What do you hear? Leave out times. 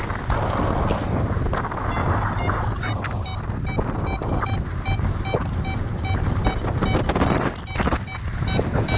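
Wind buffeting the microphone in paraglider flight.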